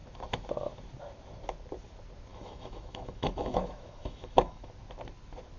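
A Rubik's Cube's plastic layers being turned by hand: a string of short clicks and scrapes, one turn after another at irregular intervals, the loudest a little past halfway.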